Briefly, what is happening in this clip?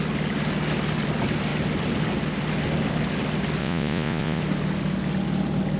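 Inboard engine of a 1965 Alberg 30 sloop running steadily under way, a low drone with rushing water and wind over it.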